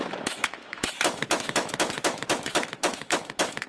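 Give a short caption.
AR-15 rifle fired semi-automatically.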